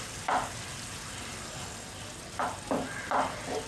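Metal spoon stirring grated coconut into diced carrots in a nonstick frying pan, with a faint steady sizzle and four sharp scrapes against the pan: one about half a second in and three close together near the end.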